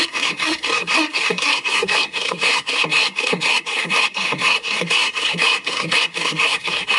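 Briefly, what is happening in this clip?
Agawa Canyon Boreal 21 folding bow saw cutting a well-seasoned beech log about 4 inches thick, its aggressive blade rasping through the hardwood in quick, even back-and-forth strokes.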